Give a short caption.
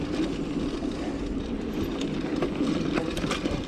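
Mountain bike ridden along a dirt trail: a steady rolling, rushing noise from the tyres, with scattered rattles and clacks from the chain and frame over bumps.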